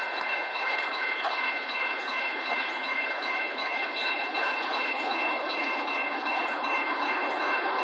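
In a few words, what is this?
crossing bell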